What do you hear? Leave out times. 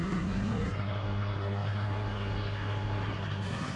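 Backhoe loader's diesel engine running, its engine speed shifting up and down a few times, with gravel and dirt rattling and pouring out of the front loader bucket.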